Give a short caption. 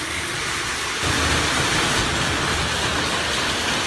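Battery-powered Plarail toy trains, including a Seibu 9000 series set, running on plastic track: a steady motor whir and rattling wheel clatter.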